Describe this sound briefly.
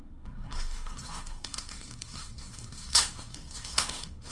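Crinkling and rustling of trading-card packaging as hands dig into an opened box and pull out a card.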